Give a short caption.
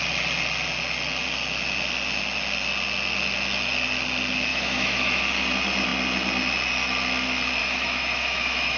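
Biltema PO150A dual-action (eccentric orbital) car polisher running steadily with its foam pad pressed on painted sheet metal, a loud, even whine with a strong high hum, during a finishing pass with fine polish on a soft pad to remove haze.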